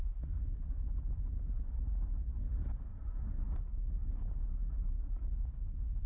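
Car driving on the road: a steady low rumble of engine and road noise, with some wind buffeting on the microphone.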